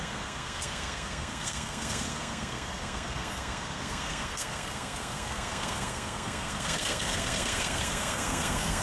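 Belkommunmash BKM 321 trolleybus approaching and drawing up alongside over steady street-traffic noise. Its running noise grows louder over the last few seconds, with a crackling hiss as it comes close.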